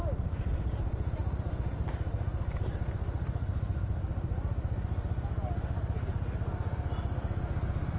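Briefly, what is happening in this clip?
Steady low rumble of a motorbike being ridden slowly, engine and road noise at an even level, with faint voices of people along the street.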